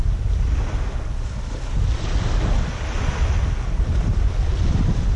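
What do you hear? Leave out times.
Wind buffeting an action camera's microphone in uneven gusts, a heavy low rumble with a hiss that swells and fades.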